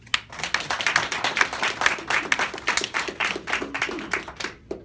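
Small indoor audience applauding. The clapping starts about half a second in and stops near the end.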